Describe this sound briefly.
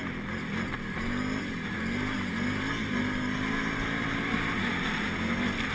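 Can-Am Renegade 800's V-twin engine heard on board while riding.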